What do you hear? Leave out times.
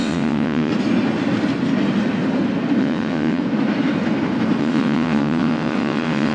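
BNSF double-stack container freight train rolling past, a steady loud rumble of cars and wheels on the rails.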